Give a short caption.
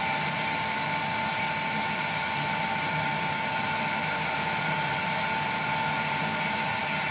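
Electric heat gun running steadily, its fan blowing with a constant whine, as it heats the face of a picture tube to loosen the bonded safety lens.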